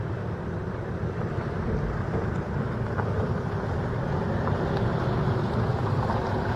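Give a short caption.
Wheel loader's diesel engine running steadily.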